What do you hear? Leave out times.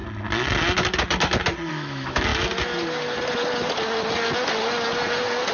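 A drifting car's engine revving hard, rising and falling several times.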